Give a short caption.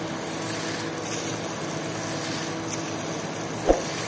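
A squeegee on a long handle pushing soapy water across a soaked rug and wet concrete floor, water sloshing and swishing over a steady machine hum.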